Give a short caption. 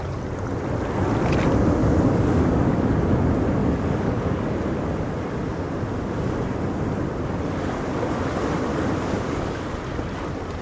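Wind gusting across the microphone over the noise of choppy sea, with a faint low drone from the engine of a small fishing boat out on the water.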